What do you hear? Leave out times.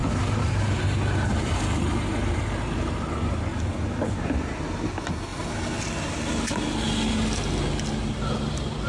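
Road traffic: vehicle engines running and passing in a steady low rumble, with a few sharp clicks.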